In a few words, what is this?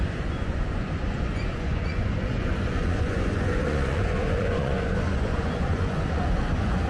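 traffic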